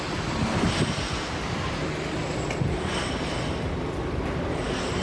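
Street traffic noise: a steady wash of passing vehicles.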